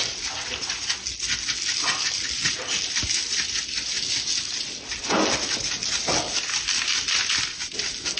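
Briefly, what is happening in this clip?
Spice shaker shaken over raw chicken on parchment paper: a light, scratchy rattle and patter of seasoning granules.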